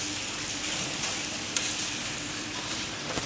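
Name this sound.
kitchen noise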